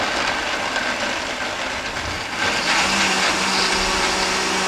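Countertop blender running steadily, chopping a thick mixture of tofu, roasted red pepper, potato and a little water into a creamy sauce.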